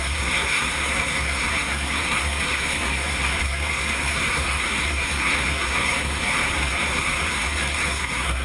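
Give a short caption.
Cosmos flex-wing microlight trike's engine and propeller droning steadily in cruising flight, at an even, unchanging power.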